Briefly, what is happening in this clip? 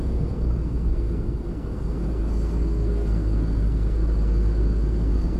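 SsangYong Korando's 2.9-litre turbodiesel engine running under way as the vehicle drives along a rough off-road track, a steady low rumble.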